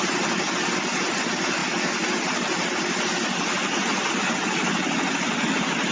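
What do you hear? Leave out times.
A stationary engine running at a steady speed, driving a belt-driven crop-processing machine whose rotor runs with an even, unbroken mechanical noise.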